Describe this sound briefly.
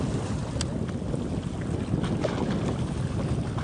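Wind buffeting the microphone, a steady low rumbling rush, over the wash of small sea waves.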